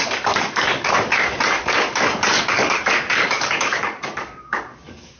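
A group clapping: dense, fast hand claps that fade out about four and a half seconds in.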